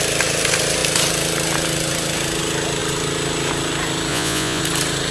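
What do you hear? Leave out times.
A small engine running steadily, a constant mechanical hum with a hiss over it.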